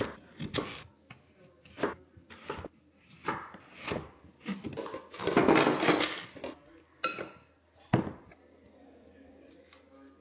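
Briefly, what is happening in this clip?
A chef's knife chopping potatoes and butternut pumpkin on a wooden chopping board: irregular sharp knocks of the blade striking the board.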